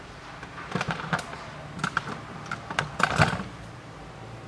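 Irregular light metallic clicks and knocks, a few small clusters with the loudest about three and a half seconds in, from the drive shaft stub and hub parts of a stripped front wheel hub being handled by a gloved hand.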